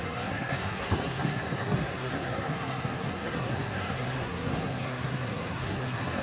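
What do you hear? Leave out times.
Steady low engine hum over a faint wash of background noise, with a few faint clicks.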